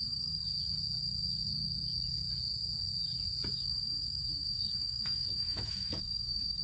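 Insects chirring in one steady, unbroken high-pitched note over a low rumble, with a few sharp knocks in the second half.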